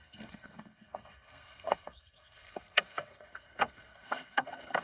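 Elephant calf drinking milk from a plastic bottle held up in her trunk: a string of irregular sharp clicks and squeaks from the bottle as she sucks and tips it.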